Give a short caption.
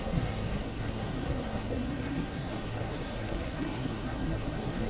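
Steady low motor hum with indistinct voices in the background, and a few sharp clicks.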